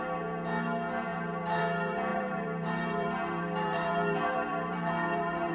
Cäcilienkloster, Köln - Sunday morning church bells
Sunday morning church bells at Cäcilienkloster Köln. relative silence after ringing, when the bells fade out slowly.
(Sony PCM D50)
Cologne, Germany, 12 January 2014